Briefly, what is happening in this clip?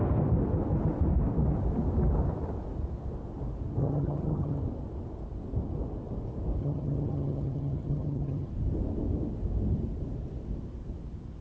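Thunder during a severe thunderstorm.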